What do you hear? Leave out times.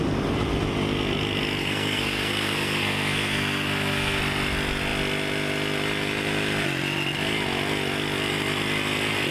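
Small street motorcycle's engine running at a steady cruise right alongside, over road and wind noise.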